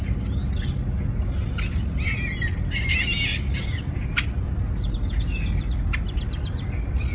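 Several birds chirping and calling in short, scattered phrases, with a couple of sharp clicks, over a steady low rumble.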